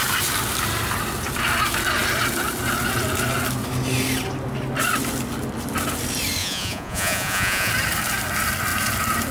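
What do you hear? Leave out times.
RC rock crawler truck's electric drive motor and gears whining as it drives.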